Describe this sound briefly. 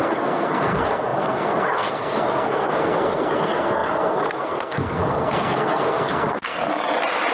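Skateboard wheels rolling steadily on a smooth floor. Sharp clacks of the board break in several times as tricks are popped and landed.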